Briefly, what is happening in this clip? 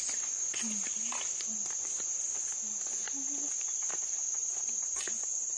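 Insects chirring in a faint, steady, unbroken high note.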